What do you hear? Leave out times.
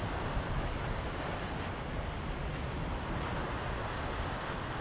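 Rough surf and choppy waves washing and breaking, with wind buffeting the microphone. It is a steady rushing noise with no distinct engine note standing out.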